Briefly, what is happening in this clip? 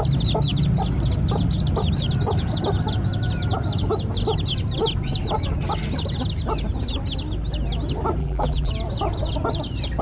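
Newly hatched chicken chicks peeping: many rapid, high, falling peeps that run on without pause.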